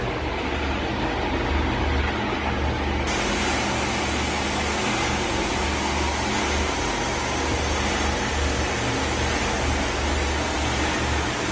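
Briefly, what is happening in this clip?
Electric motor-driven pumping set of a solar drip irrigation system running: a loud, steady, unchanging hum and whir, with no starts or stops.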